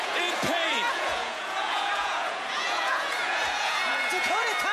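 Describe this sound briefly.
Arena crowd shouting and cheering, many voices overlapping, with a few dull thumps.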